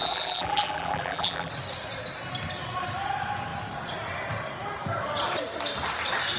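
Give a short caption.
A basketball bouncing on a hardwood gym floor amid many voices of players and spectators, all echoing in a large hall.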